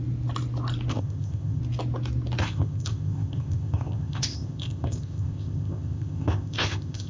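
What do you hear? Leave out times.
A person chewing and biting food close to the microphone, with scattered crisp crunches and clicks and a denser burst of crunching late on, over a steady low hum.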